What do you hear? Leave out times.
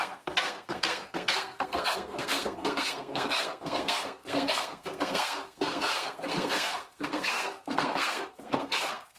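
A few light knocks as a wooden hand plane is handled.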